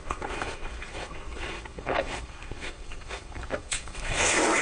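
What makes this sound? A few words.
eating watermelon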